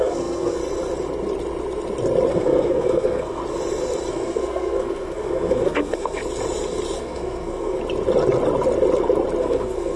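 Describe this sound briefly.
Scuba diver breathing through a regulator, heard underwater.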